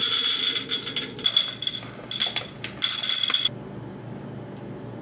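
Coffee beans poured from a glass jar into a container on a kitchen scale, rattling in several bursts and stopping short a little before four seconds in.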